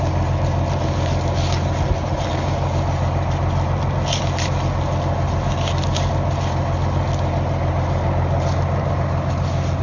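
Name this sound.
tractor engine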